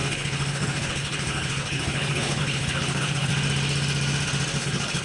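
Small engine running steadily at an even speed, a low hum that does not change in pitch.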